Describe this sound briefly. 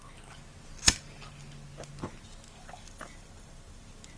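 A quiet pause while a man draws on a cigarette.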